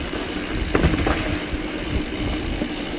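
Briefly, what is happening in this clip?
Mountain bike being ridden along a dirt trail: a steady low rumble of tyres and frame, with scattered knocks and rattles over the rough ground.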